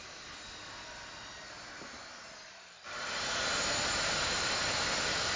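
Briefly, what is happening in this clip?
Handheld circular saw running with a steady whine.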